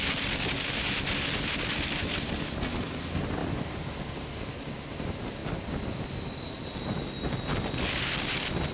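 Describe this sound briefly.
A motorcycle on the move, its engine running under heavy wind rush on the microphone, with a thin steady high whine throughout.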